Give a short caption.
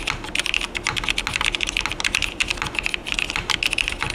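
Continuous steady typing on a mechanical keyboard: vintage Cherry MX Black linear switches (1990 'Old Blacks', stems lubed with Krytox 205g0) in a Geonworks Frog with an aluminium plate and no foam or dampening. Dense, unbroken key clacks and bottom-outs with no pauses.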